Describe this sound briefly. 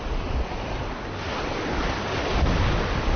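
Surf breaking and washing up on a sandy beach, with wind buffeting the microphone.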